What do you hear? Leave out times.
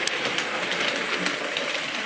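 Bachmann OO gauge Class 56XX tank locomotive model running on the layout: its small electric motor whirs, the pitch rising and falling with speed, and its wheels click over rail joints and points.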